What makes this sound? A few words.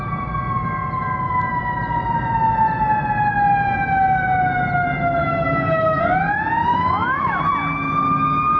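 siren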